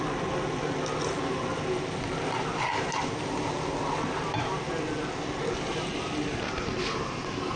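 Tomatoes and eggs sizzling in a frying pan as a slotted metal spatula stirs them, with a few sharp scrapes and taps of the spatula on the pan, loudest about three seconds in.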